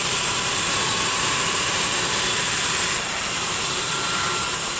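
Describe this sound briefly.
Large sawmill band saw running and cutting lengthwise through a big log: a steady high whine over a hiss of sawing.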